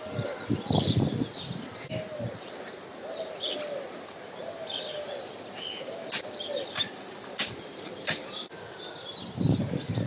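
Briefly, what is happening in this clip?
Small birds chirping and calling, with a hoe blade chopping into the soil.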